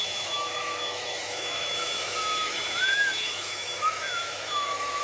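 Clickon 2-in-1 hot-air brush styler's blower running steadily as it is drawn through hair, with a whine that wobbles up and down in pitch several times.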